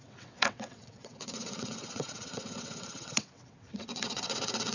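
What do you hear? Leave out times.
Abrasive paper rubbed by hand back and forth against the cast-iron side of a block plane, in three long stretches of steady scratchy rasping with short pauses between.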